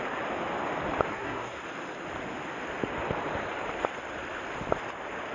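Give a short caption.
Sea surf washing against the shore rocks, a steady rush with wind on the microphone, broken by several short sharp clicks.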